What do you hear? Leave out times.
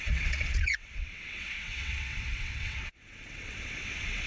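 Steady rushing air noise on the camera in flight under a powered paraglider.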